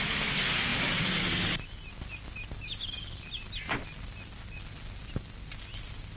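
Car driving on a dirt road, its engine and tyre noise cutting off abruptly a little under two seconds in. Then birds chirp in short high calls, with a single sharp click about four seconds in.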